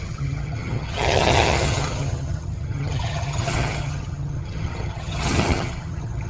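Small Lake Superior waves washing in on the shore, one swell of rushing water about every two seconds, over a steady low rumble.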